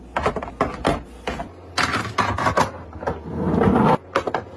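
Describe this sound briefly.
Many quick clicks, taps and knocks of small things being handled and set down, as in restocking and organizing.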